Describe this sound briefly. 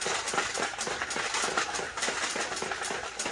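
Mechanical pachinko machine in play.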